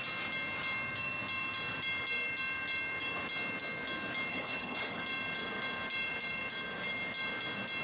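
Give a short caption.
Intermodal freight train rolling past at a grade crossing: cars rumbling and clattering over the rails with a regular rhythm of wheel clicks, over a steady ringing from the crossing signal's bell.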